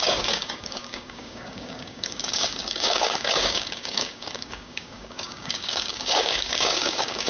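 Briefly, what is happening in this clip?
Foil wrappers of 2020 Topps Finest baseball card packs crinkling and tearing as they are ripped open by hand.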